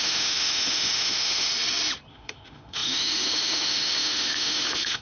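Electric drill running in two steady bursts as it bores drainage holes through a stack of plastic cups: the first run stops about two seconds in, and the second spins up about a second later and stops near the end.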